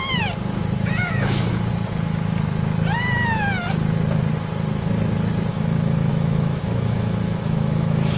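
Newborn kittens mewing three times in the first four seconds, thin high calls that rise and fall in pitch, the last one the longest. Under them runs a mother cat's steady purr that pulses in roughly one-second stretches with her breathing.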